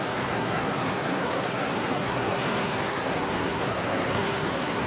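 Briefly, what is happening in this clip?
Ocean surf breaking and washing in, a steady rush of white water.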